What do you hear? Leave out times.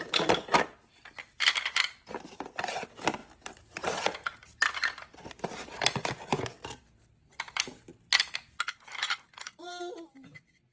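Wooden toy train track pieces clacking and knocking against each other as they are handled and lifted out of a cardboard box, with cardboard rustling and scraping.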